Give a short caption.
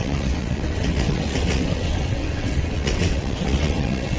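Freight train's cars rolling past: a steady low rumble with the clickety-clack of steel wheels over rail joints, a string of tank cars, covered hoppers, centerbeam flatcars and boxcars.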